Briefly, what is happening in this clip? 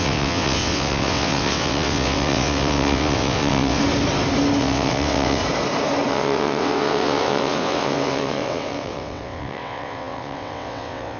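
Freight train of hopper wagons rolling past close by, with a dense clatter of wheels on rail.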